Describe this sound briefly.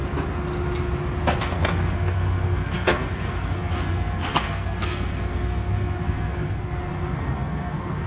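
Heavy demolition machinery running at a building teardown.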